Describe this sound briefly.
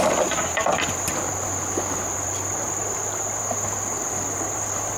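Steady, high-pitched insect chorus.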